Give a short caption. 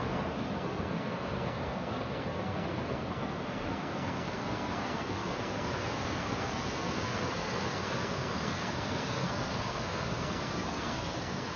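River water flowing, a steady rushing noise.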